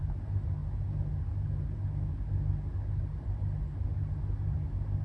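A steady low rumble or hum with faint hiss above it, unchanging throughout.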